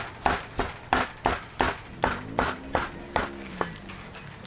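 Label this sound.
cleaver chopping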